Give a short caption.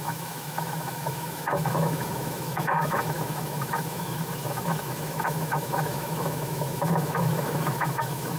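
Wind buffeting the microphone.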